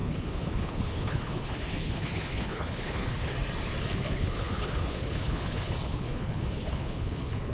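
Wind buffeting the microphone: a steady low rumble, with a fainter hiss above it that swells in the middle.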